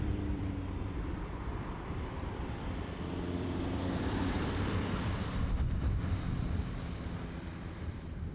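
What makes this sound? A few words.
car engine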